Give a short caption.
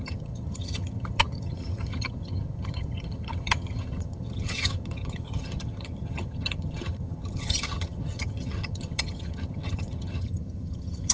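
Close-up eating of breaded fried chicken dipped in ranch: crunchy bites and wet chewing, with many short crackles scattered throughout. A steady low hum runs underneath.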